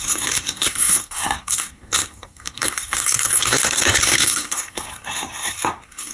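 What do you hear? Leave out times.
Clear plastic cellophane bag crinkling as it is torn open and a stack of paper ephemera is slid out of it. The crinkling comes in two louder spells.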